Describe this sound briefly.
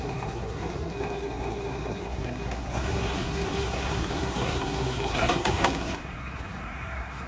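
A motor vehicle's engine running steadily, its background changing abruptly a few times.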